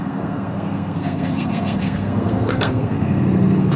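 Soft rubbing and handling sounds from makeup being worked on and things being handled close to the microphone, with a single click a little before three seconds in, over a steady low hum.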